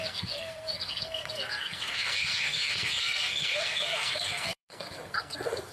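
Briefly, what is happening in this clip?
Birds chirping and twittering.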